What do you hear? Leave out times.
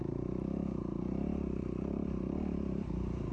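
Honda CRF250RX dirt bike's four-stroke single-cylinder engine under way, its pitch rising and falling again and again as the rider works the throttle, heard on board.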